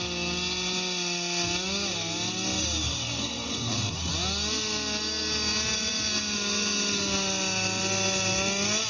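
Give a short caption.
Two-stroke chainsaw held at high revs while it cuts into a wooden log for a carving.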